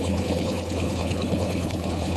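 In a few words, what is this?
aircraft engine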